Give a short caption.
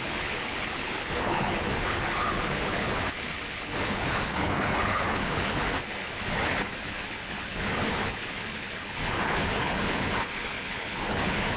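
Compressed-air glaze spray gun on a glazing robot, spraying ceramic glaze onto a toilet: a steady loud hiss that dips and surges briefly many times.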